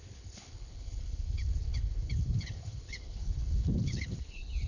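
A bird calling outdoors: a run of short, repeated high notes, about three a second, then a quick flurry of notes near the end, over a steady low rumble.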